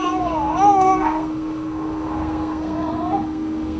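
Baby making a drawn-out, whiny cry-like call that wavers in pitch over the first second or so, then a fainter, shorter one about three seconds in. A steady hum runs underneath.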